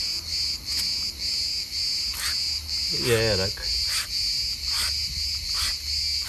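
Trigger spray bottle spraying liquid onto a wheel hubcap in a run of short hissing squirts, starting about two and a half seconds in and coming roughly once every second. A steady pulsing insect chirp sounds underneath.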